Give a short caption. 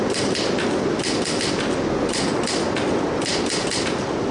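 Rapid sharp ticks coming in uneven runs over a soft hiss.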